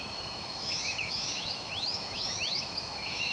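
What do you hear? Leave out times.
Forest ambience.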